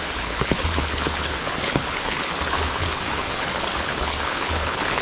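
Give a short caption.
Steady rain falling, with many close, sharp taps of drops striking nearby surfaces and irregular low rumbles underneath.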